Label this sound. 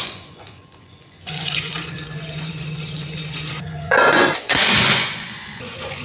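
water pouring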